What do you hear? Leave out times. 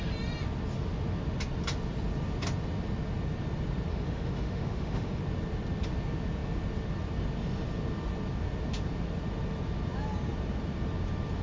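Steady roar inside the cabin of an Airbus A350 in flight: engine and airflow noise, strongest low down, with scattered faint clicks and rattles.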